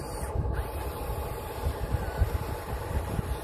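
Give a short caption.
Remote-control excavator running, with a steady mechanical hum from its motors and gears as it digs and swings its arm.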